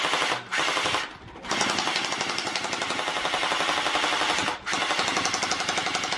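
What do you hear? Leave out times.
Electric MP5 gel blaster firing full-auto.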